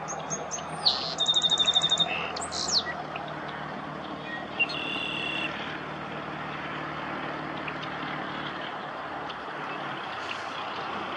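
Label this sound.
songbird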